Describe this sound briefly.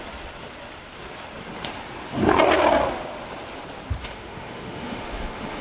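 Elephant splashing in a pond, its trunk throwing water.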